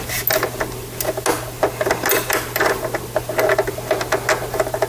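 Irregular small metallic clicks and taps as a factory nut is handled and started onto a bolt through a muffler clamp bracket. A few sharper metal knocks ring briefly, the loudest about one and a half seconds in and again around two and a half seconds.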